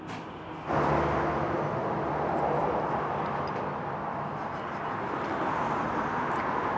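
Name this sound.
ambient noise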